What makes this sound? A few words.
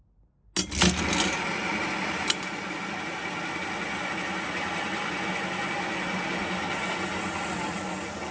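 bicycle wheel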